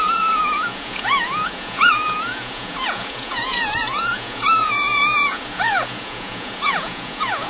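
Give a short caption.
Day-old Chihuahua puppies squeaking and whimpering: many short, high-pitched cries that rise and fall, scattered throughout over a steady hiss.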